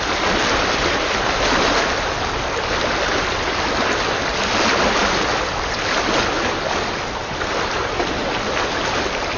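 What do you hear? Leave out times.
Dental suction and an ultrasonic scaler's water spray during tartar removal: a steady watery hiss and gurgle that swells and fades.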